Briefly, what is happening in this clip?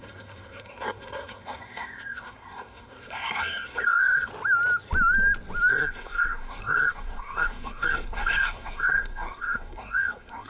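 Canine yipping and whining: a few rising whines.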